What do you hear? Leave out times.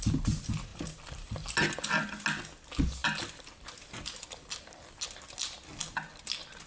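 Eating masala Maggi noodles: spoons and forks clink and scrape against plates in scattered short clicks, with chewing.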